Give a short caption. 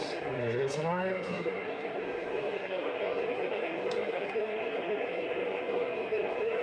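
Hydraulic pump of an RC hydraulic excavator running steadily, a constant mechanical hum.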